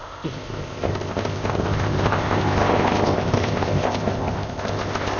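An SUV driving past on a gravel road: its tyres crunch and crackle over loose stones above a low engine hum. The sound builds from about half a second in and is loudest midway.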